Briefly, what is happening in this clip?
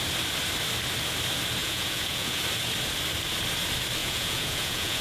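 A fountain's jets spraying and splashing into the basin: a steady, unbroken noise of falling water.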